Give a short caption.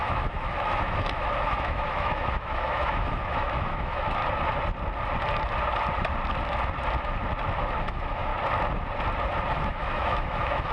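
Steady rush of wind over a cyclist's action-camera microphone, mixed with tyre and road noise from road bikes riding at speed.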